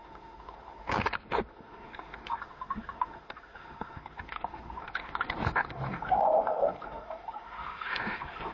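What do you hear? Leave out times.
Underwater ambience heard through a camera housing: a steady hiss with a constant hum.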